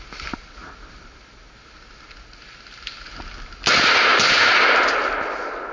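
A single rifle shot fired close by, about three and a half seconds in, its report echoing away through the forest over roughly two seconds.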